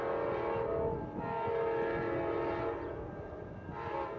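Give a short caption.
Locomotive multi-chime air horn sounding a series of long and short blasts, over the low rumble of an approaching train.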